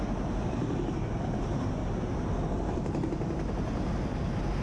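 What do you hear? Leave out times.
Freight train of autorack cars rolling past close by: a steady, loud rumble of wheels on the rails.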